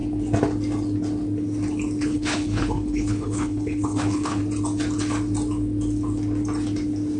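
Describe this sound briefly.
A person eating fried chicken and chips with a plastic fork: scattered soft wet clicks and smacks of chewing and fork taps, over a steady low electrical hum.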